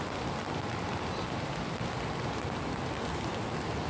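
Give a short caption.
Steady rain falling, an even hiss with patter.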